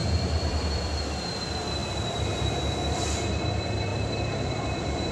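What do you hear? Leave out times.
WDP4D diesel-electric locomotive running light at slow speed, its 16-cylinder EMD two-stroke diesel engine giving a steady low rumble.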